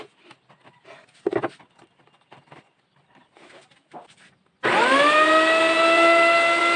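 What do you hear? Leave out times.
A few faint knocks and clicks.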